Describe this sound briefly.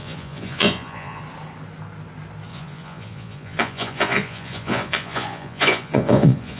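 Hand-fitting parts at a golf cart's rear leaf-spring mount.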